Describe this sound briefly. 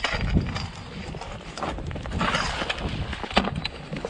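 Hooked chum salmon thrashing and splashing at the water surface as it is scooped into a landing net. Clattering knocks from the net's long pole and the tackle are heard throughout.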